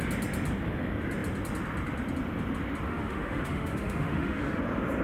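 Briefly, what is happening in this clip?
A departing Boeing 737-800's CFM56 jet engines, heard as a steady low rumble.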